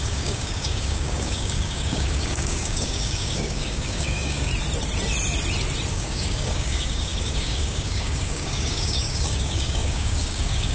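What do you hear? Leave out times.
Outdoor field ambience: a steady low rumble of wind on the microphone.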